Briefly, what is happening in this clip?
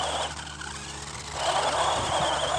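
Two 1/16-scale electric RC cars, a Sand Shark and a rock crawler, straining against each other in a tug of war: a high electric motor and gear whine with tyres scrabbling on gritty asphalt.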